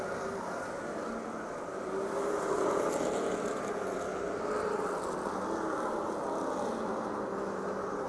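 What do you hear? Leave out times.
Race car engine running at speed during a feature race, its pitch rising and falling.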